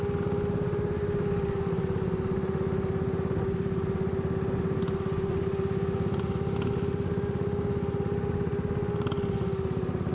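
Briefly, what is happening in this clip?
Racing kart engine running hard and steadily.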